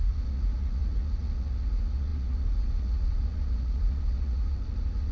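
Diesel motorhome engine idling steadily: a loud, even low drone with a fine, rapid pulse.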